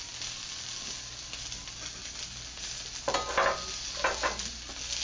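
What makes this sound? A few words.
frying pan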